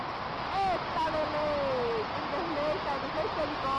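Waterfall water pouring down right onto the microphone in a loud, steady rush, with a person's voice calling out over it a few times.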